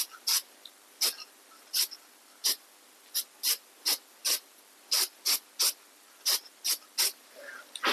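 Aerosol can of matte clear acrylic coating sprayed in short, quick puffs, about two a second, each a brief faint hiss, laying a light even coat.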